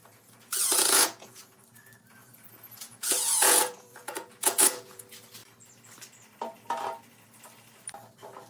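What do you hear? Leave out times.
Cordless impact driver driving screws through a lathe faceplate into a laminated wood blank, fixing the faceplate before turning.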